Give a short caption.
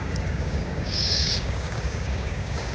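Outdoor forest ambience in dry undergrowth: a steady low rumble.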